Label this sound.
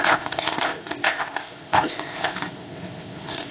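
plastic toy parts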